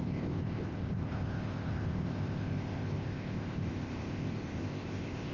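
Steady wind rumble on the microphone, mixed with low street-traffic noise.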